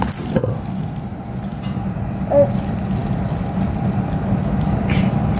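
Hands squishing and kneading foam-bead slime (floam) in a stainless steel bowl: a steady wet crackling with many small pops and clicks.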